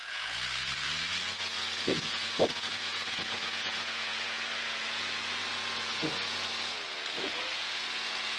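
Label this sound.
paramotor engine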